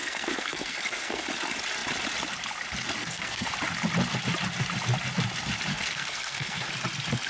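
A small spring trickling from a rock spout. From about three and a half seconds in, irregular splashing as the water runs into a plastic jerrycan held under the stream.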